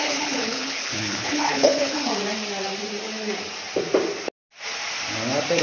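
Ground masala paste sizzling as it fries in oil in a kadhai, stirred with a steel spatula, with a couple of light knocks of the spatula against the pan. The sound breaks off completely for a moment near the end.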